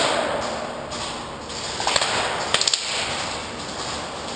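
Airsoft guns firing three short volleys of a few sharp snapping shots, each followed by echo in a large indoor hall.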